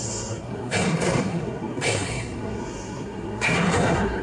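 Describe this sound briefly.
Three short clattering knocks from the metal frame and parts of an automatic plastic sheet welding and bending machine being handled, over a low steady hum.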